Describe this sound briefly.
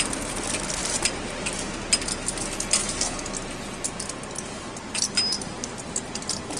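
Irregular light metallic clicks and rattles over a steady background rumble.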